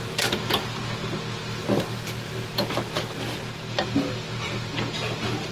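Scattered clicks and light taps of a GeForce GT 710 graphics card and its metal bracket knocking against the steel chassis of an HP Compaq Elite 8300 case as the card is worked toward its slot. The sharpest click comes about half a second in, over a steady low hum.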